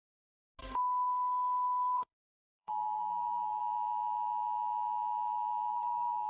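Emergency alert system attention tones. First a short steady beep, then after a brief gap a long steady two-pitch tone of about four seconds that cuts off abruptly.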